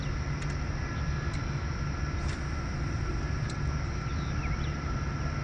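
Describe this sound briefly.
A steady low hum runs throughout.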